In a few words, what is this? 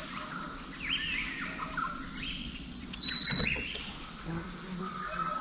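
insects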